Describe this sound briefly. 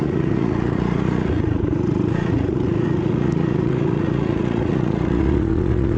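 Small mini bike engine running hard near wide-open throttle, heard up close from on the bike. Its high steady pitch sags briefly a couple of times and climbs back.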